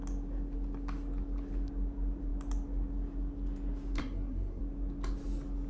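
Computer keyboard keystrokes, a dozen or so scattered clicks as a command is typed and entered, over a steady low electrical hum.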